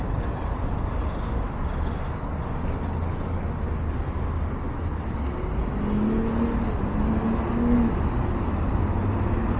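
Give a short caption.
Steady city street traffic: cars and other vehicles running along a busy multi-lane road, a continuous rush with a low engine hum underneath.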